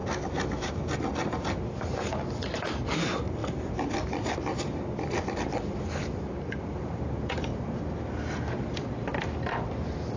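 Wood chisel scraping and paring rough waste from the floor of a half-lap notch cut in a 2x4. It is a quick run of short scrapes, with one louder scrape about three seconds in. After about six seconds the scrapes thin out as hands brush off the chips.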